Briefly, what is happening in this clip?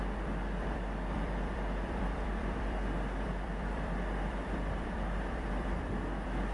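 Gildemeister CTX 420 linear twin-spindle CNC lathe running, a steady dense mix of low machine hum and coolant-spray hiss.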